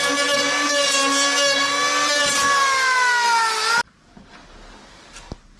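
Electric hand planer running with a steady high whine as it shaves the wooden rail of a hollow surfboard. Its pitch drops slightly and it cuts off suddenly about three and a half seconds in, followed by a few faint taps.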